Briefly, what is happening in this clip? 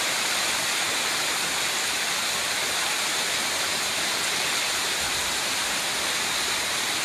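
Small rocky stream rushing over shallow riffles: a steady, even wash of running water.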